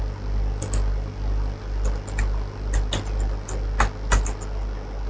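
Computer keyboard keys being typed: about a dozen light clicks in quick, uneven runs, then one louder key press near the end.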